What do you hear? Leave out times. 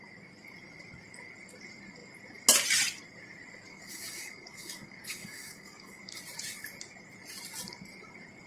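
Kitchen knife cutting through watermelon and striking a stainless steel plate.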